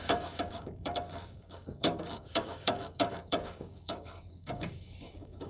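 Ratchet wrench clicking in short, irregular runs as a radiator hose clamp is tightened, over a steady low hum.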